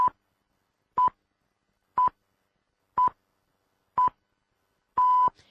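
Radio hourly time signal: five short beeps one second apart, then a longer sixth beep at the same pitch, the last one marking the exact top of the hour.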